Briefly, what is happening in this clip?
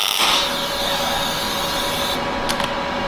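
MIG welder tack-welding a steel brake-caliper bracket.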